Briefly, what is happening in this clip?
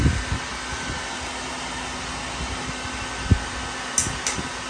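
Gemmy Airblown inflatable's built-in blower fan running steadily, keeping the figure inflated.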